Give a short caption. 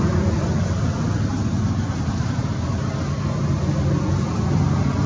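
A motor vehicle passing.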